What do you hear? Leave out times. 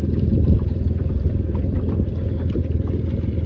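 Boat motor running at idle: a steady low rumble, with a few faint ticks over it.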